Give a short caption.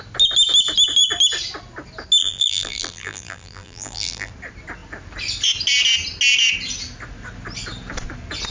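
Caged Javan myna calling.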